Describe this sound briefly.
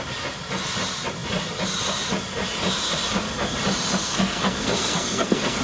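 LBSCR Stroudley Terrier 0-6-0 tank steam locomotive pulling away.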